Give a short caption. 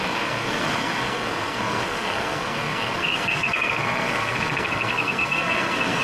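Steady wash of water along a rocky shoreline.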